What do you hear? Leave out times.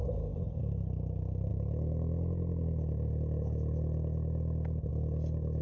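Nissan S15 Silvia's SR20DET turbocharged four-cylinder engine, heard at the exhaust.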